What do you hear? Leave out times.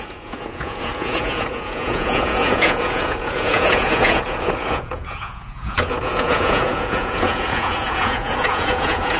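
WPL B-1 1:16-scale 4WD RC truck driving over dirt and gravel, its small battery-powered electric motor and gearbox running continuously. The sound changes abruptly a few times.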